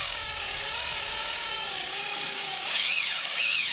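Cordless drill motor running steadily while the bit cuts into the aluminum body of a Holley 4412 carburetor, drilling out a stripped threaded hole for a HeliCoil insert. The cutting gives a squeal that wavers in pitch and swoops up and down about three seconds in.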